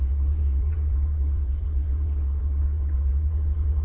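Steady low rumble of a car driving slowly along a paved road, heard from inside the cabin.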